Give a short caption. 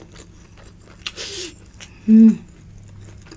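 Close-miked eating: a person chewing mouthfuls of rice and curry eaten by hand.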